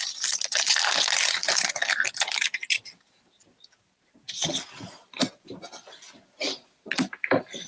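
Foil wrapper of a hockey card pack tearing and crinkling for about three and a half seconds. After a short pause, a few soft clicks and rustles as the cards are thumbed through.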